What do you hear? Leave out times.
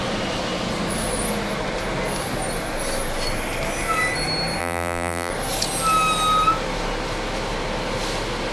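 Steady running of a diesel double-decker bus standing at a terminus bay.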